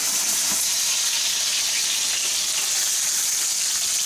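Steaks sizzling steadily in hot oil in a heavy cast-iron skillet, an even, high hiss.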